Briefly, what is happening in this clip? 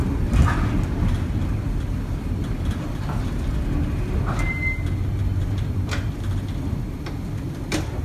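Air-electric PCC streetcar rolling along the track, heard from the cab: a steady low rumble of wheels and running gear with scattered clicks.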